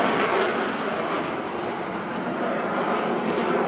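Jet noise from a Sukhoi Su-35 fighter's twin afterburning turbofan engines as it flies overhead, a steady loud rush that eases a little about a second in.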